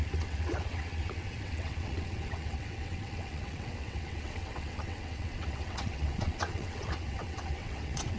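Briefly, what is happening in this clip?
Low steady rumble, typical of a pickup idling on the launch ramp, with scattered faint clicks and ticks as the trailer's hook is undone from the boat's bow.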